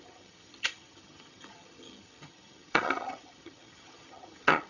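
Small plastic and glass makeup items being handled: a sharp click a little after half a second in, a louder brief clatter about two and a half seconds in, and another sharp click near the end, as the liquid lipstick wand goes back into its tube and the tube is set down.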